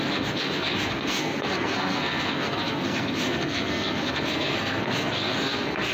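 Chalk writing on a blackboard: steady scratching with a few sharp little taps as letters are written.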